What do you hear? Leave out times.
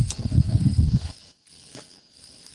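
Insects chirring steadily in a high pitch, over rustling and knocking from someone moving around on the forest floor.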